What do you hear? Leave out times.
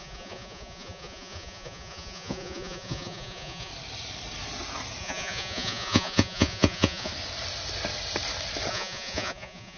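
Food frying in a pan over a wood fire, sizzling, while a metal spatula stirs it, clinking and scraping against the pan in short clusters.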